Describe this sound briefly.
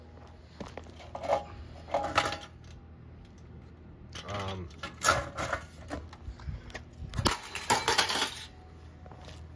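An unused DirecTV receiver box being smashed against concrete pavers: a series of hard crashes with plastic and metal parts cracking and clattering as the casing breaks apart and the circuit board comes out.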